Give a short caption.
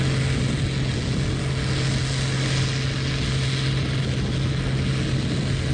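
Case IH 1660 combine running steadily while harvesting soybeans with a 1020 header: a constant engine drone with a strong low hum that does not change.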